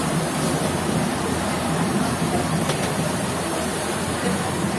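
Steady roar from a commercial wok station's gas burner, with beef sizzling and steaming in the wok as it is stir-fried.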